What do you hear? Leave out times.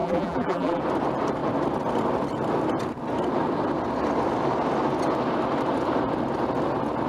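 Steady tyre, road and engine noise inside a car cabin driving at motorway speed.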